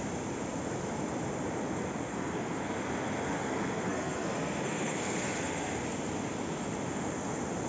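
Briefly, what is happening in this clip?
Ocean surf washing in over a flat sandy beach: a steady rush of waves.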